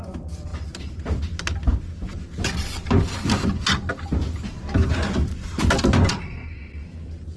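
Irregular hard knocks and clacks of PVC drain pipe and fittings being handled and pulled apart, in short bunches that are loudest around the middle and quieten near the end.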